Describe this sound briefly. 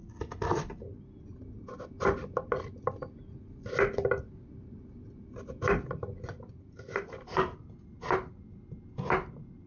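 Kitchen knife cutting a Korean radish on a wooden cutting board.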